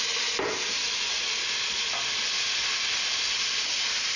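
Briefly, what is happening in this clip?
Red wine poured into a hot enamelled cast-iron Staub cocotte, sizzling and steaming loudly on the browned meat juices as it deglazes the pan.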